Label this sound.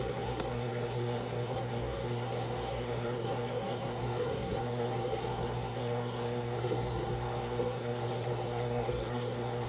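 machine hum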